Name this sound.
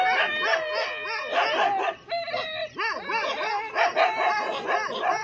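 dog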